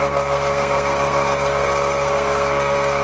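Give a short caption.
Seco 335.25 disc milling cutter, 125 mm across with indexable inserts, cutting C45 steel by circular interpolation.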